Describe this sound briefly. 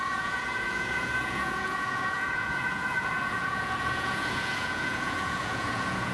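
Ambulance two-tone siren alternating steadily between a high and a low note.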